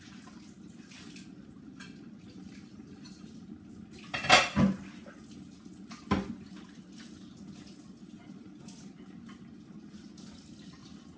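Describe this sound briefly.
Plates and cutlery clattering in a kitchen sink during hand dish-washing, over water running from the tap. The clatter comes in a few short bursts.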